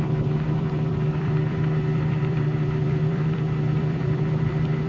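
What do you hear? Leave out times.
Mercury 15 HP outboard motor running at a steady part throttle under way, an even, unchanging note with the rush of the wake. The sound is smooth, which the owner takes for an engine in normal condition.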